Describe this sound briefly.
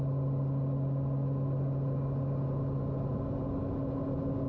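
Cockpit drone of a LET L-410's twin turboprop engines and propellers in flight: a loud, steady hum.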